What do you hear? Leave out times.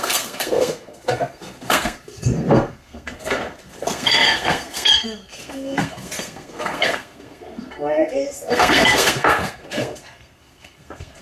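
Cardboard box and paper packaging being handled and opened: rustling, scraping and knocking.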